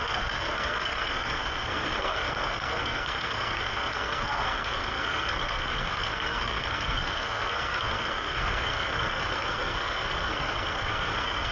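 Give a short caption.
Steady background hum and hiss picked up by the recording microphone, with no speech.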